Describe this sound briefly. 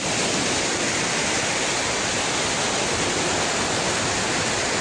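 Small waves breaking and washing over a rocky shore, with wind buffeting the microphone.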